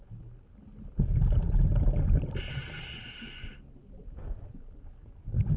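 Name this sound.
scuba breathing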